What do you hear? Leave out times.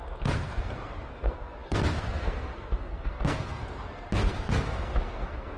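Aerial firework shells booming in quick succession: about eight sharp reports at uneven intervals, each trailing off, over a continuous low rumble.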